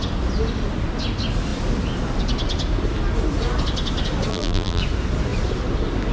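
Small songbirds chirping in short, rapid trills, about eight bursts, over a steady low rumble of street ambience.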